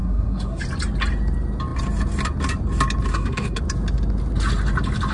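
Water sloshing and dripping in a Frank Green water bottle as it is handled and drunk from, with many small clicks and taps from the bottle and its lid.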